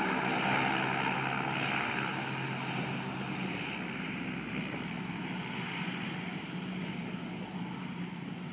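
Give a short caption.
Lockheed C-130 Hercules four-engine turboprop taxiing, a steady propeller and turbine drone with several held tones.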